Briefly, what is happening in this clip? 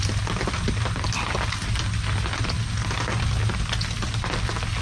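Irrigation pump engine running with a steady low hum, under irregular crackling and clicks from the hose coupling being handled.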